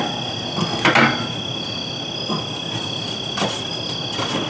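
Crickets trilling steadily at a high pitch, with a few sharp clinks and knocks, the loudest about a second in.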